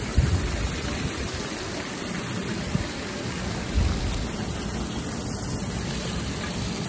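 Fountain water splashing steadily into its pool, a continuous rain-like hiss. Two short low thumps stand out, about half a second in and again about halfway through.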